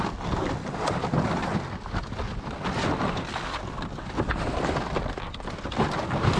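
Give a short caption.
Stacked plastic planks being lifted and shifted layer by layer: a dense run of scraping, rattling and knocking as the boards slide against and drop onto each other.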